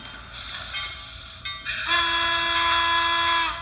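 Steam whistle from the Soundtraxx Tsunami 2 sound decoder in an HO scale Bachmann Norfolk and Western 2-8-0 model, played through the locomotive's small speaker: one long blast about halfway in, and a second blast starting right at the end.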